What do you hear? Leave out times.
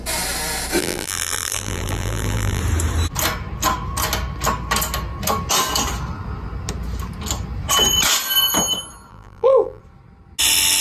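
Workshop tool sounds cut together: a run of sharp clicks and knocks, a brief near-silent gap.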